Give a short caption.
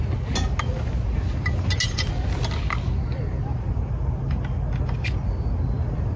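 Greenhouse frame parts clicking and tapping together as they are handled and sorted: a scattering of sharp clicks.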